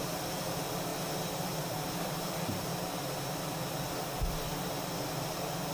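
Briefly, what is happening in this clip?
Steady, even rushing noise of moving air, like a running fan or air conditioner.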